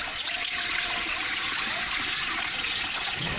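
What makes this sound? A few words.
water tap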